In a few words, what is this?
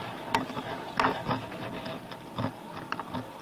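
knocks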